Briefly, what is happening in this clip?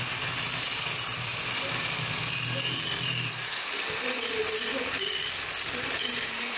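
Angle grinder with a sanding disc working the cast-iron surface of an old charcoal iron: a continuous scratchy, rasping sanding sound over a low hum.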